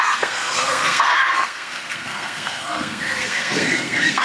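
1/8-scale electric RC buggies racing, their motors whining with a wavering pitch that rises and falls about three seconds in. Short buzzing tones sound at the start, about a second in, and near the end.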